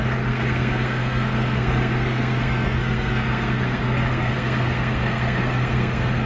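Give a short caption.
FHstars ceramic space heater's fan running steadily at its maximum setting: an even rush of blown air over a low motor hum. This is the loudest it gets.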